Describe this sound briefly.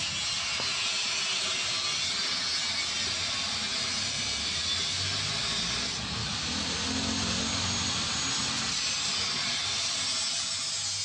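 Steady hiss of a sprayer cleaning a car air-conditioning evaporator, with a motor running underneath.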